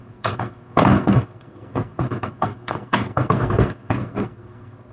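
Irregular clicks and knocks of a mini sewing machine's plastic housing being handled and pried at to get its cover off, the loudest knock about a second in.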